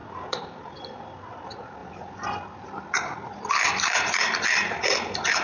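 Dry clay pieces crunching between the teeth, starting about three seconds in as a rapid run of loud, crackly bites after a quiet stretch with a single click.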